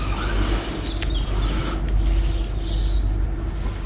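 Steady low rumble of distant road traffic, with a faint steady hum and a few light clicks.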